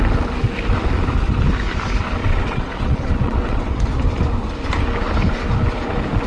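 Mountain bike rolling along a dirt singletrack: wind buffeting the action camera's microphone over a low rumble and scattered rattles from the tyres and bike on the trail, getting louder about a third of half a second in.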